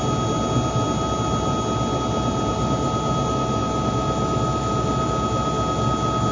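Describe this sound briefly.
Bell 505 JetRanger X helicopter heard from inside the cabin, its turboshaft engine and rotor running steadily. A constant high whine sits over a dense low rumble, with no change in pitch or level.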